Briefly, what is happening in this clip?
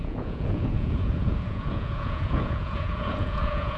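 Mountain bike rolling fast on asphalt at about 44 km/h: heavy wind rush over the microphone with a deep rumble, and a steady whine from the spinning wheels.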